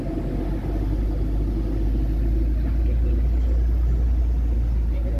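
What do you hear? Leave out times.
Bus engine and road rumble heard from inside a moving double-decker bus.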